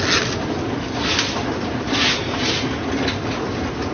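Crisp iceberg lettuce leaves crinkling and rustling as a head of lettuce is handled, in several short bursts.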